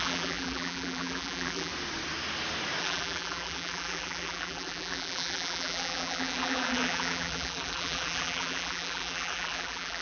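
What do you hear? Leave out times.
Nissan X-Trail driving on a rain-soaked road: a steady loud hiss of rain and tyre spray, with the engine note rising and falling now and then.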